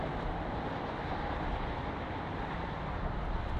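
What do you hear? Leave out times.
The 2012 Dodge Charger SRT8 Super Bee's 6.4-litre 392 HEMI V8 running on the road, heard as steady engine and road noise.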